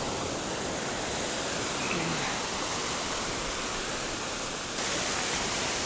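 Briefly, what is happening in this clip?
Ocean surf washing in over the sand at the water's edge: a steady rush of breaking waves and foamy wash.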